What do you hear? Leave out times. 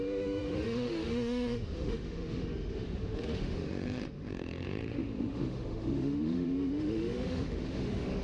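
2002 Honda CR250R's two-stroke single-cylinder engine being ridden hard on a motocross track, its pitch rising and falling over and over as the throttle is worked through the jumps.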